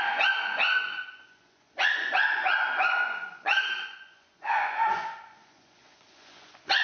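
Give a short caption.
A dog barking repeatedly, in quick volleys of several barks with short pauses between them.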